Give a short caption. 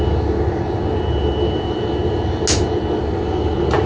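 Sharp snaps as an inverter's output wires are touched together by hand, about fourteen at irregular intervals over a steady low hum. Each is a deliberate short circuit on the output, which the inverter's short-circuit protection trips on.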